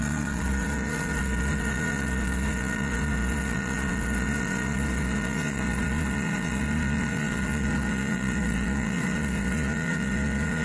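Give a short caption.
Espresso machine pump humming steadily while pulling a shot into the cup.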